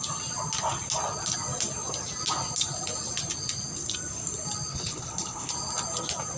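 Bubble gum being chewed close to the microphone: irregular sharp wet clicks and smacks, a few a second and loudest in the first half. Behind them is a steady high-pitched drone of insects.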